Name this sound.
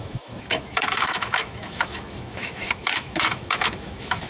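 wrench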